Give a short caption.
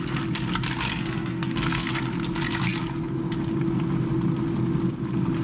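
Mussels going into a pot of softened onions, tomatoes and celery.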